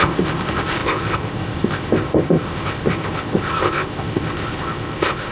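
Felt-tip marker writing on paper: a run of short, faint strokes as a word is written out.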